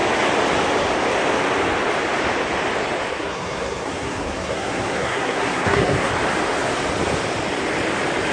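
Steady rush of wind and sea water alongside a cruise ship under way, with wind buffeting the microphone.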